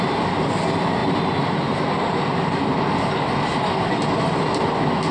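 Kuala Lumpur MRT train running at speed through a tunnel, heard from inside the car as a steady rumble of wheels on rail, with a few faint clicks near the end.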